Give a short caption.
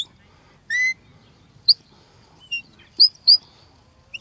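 Shepherd's sheepdog whistle blown in a string of short, rising whistle notes, the commands that direct a working sheepdog around sheep.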